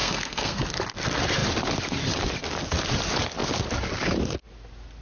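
The thin fabric of a pop-up cat tunnel crinkling and rustling as it is handled and a cat's paw is rubbed against it. The sound cuts off suddenly near the end.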